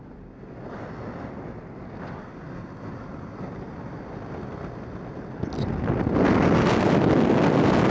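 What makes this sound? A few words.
wind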